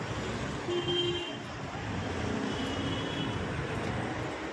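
Road traffic passing, a steady rush of cars and motorbikes, with a short horn toot about a second in and a longer one around three seconds in.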